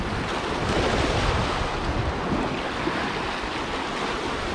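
Sea surf breaking along a rocky shore, mixed with wind buffeting the microphone: a steady rushing noise that swells slightly about a second in.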